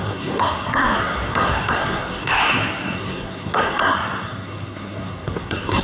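Table tennis ball clicking against bats and table, with a short echo after each click: scattered single clicks, then a quick run of strokes near the end as a rally starts.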